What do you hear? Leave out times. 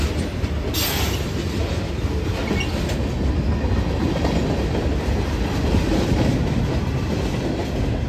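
Freight cars rolling past close by.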